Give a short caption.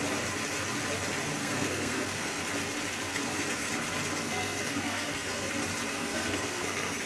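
Water pouring from a tap and splashing steadily into standing water.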